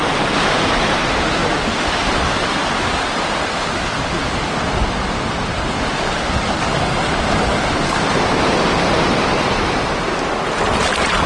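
Small sea waves washing onto a sandy beach in a steady hiss, with wind rumbling on the microphone. A brief, sharper splash-like hiss comes near the end.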